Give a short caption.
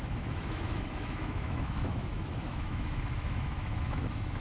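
Motorcycle running at steady road speed, a constant low rumble of engine and road noise.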